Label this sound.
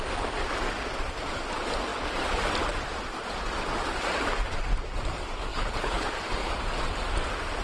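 waves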